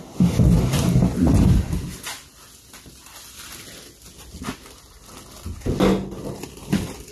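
A plastic-wrapped propane wall heater being lifted out of its cardboard carton: cardboard, foam packing and plastic wrap rubbing and knocking. The noise comes in a few short spells about half a second in, with a sharp knock about five and a half seconds in.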